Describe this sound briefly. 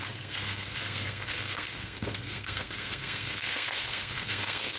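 Black plastic wrapping on a parcel crinkling and rustling as hands pick and pull at it to open it.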